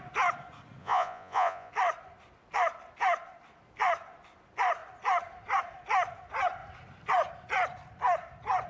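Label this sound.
dog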